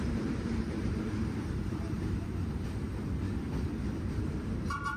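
Vintage New York City Subway train rolling past on an elevated station track: a loud, steady low rumble of steel wheels on rail. A short high tone sounds briefly near the end.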